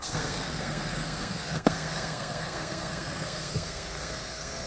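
Water jetting from a garden hose trigger nozzle into a plastic reservoir box: a steady rushing hiss, with one short click about two seconds in.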